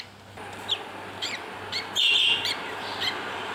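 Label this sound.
budgie chick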